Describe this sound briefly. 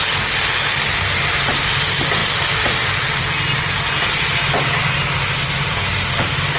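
Eggplant and onion pieces sizzling in hot oil in a heavy-bottomed kadhai, a steady hiss. Now and then a spatula clicks against the pan as the pieces are turned over.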